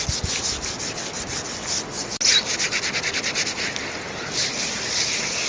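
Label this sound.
scrubbing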